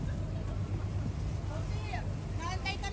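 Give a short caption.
Boat motor running steadily, with the rush of water and wind under it.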